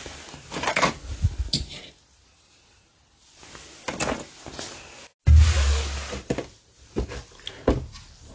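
Handling noises from metal workshop parts: scattered light knocks, clicks and scrapes with pauses between them, and a brief low thump a little past halfway.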